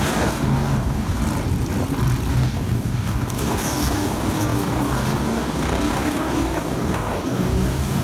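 Engines of several historic race cars running loudly at low revs as they pull slowly out of pit lane, their pitch rising and falling a little.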